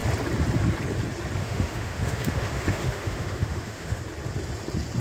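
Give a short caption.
Small sea waves lapping and washing over rocks and seaweed at the shoreline, with wind buffeting the microphone.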